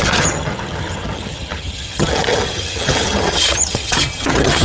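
A BMX bike riding dirt jumps: tyres rolling over packed dirt with a few knocks, and a louder rush of noise near the end.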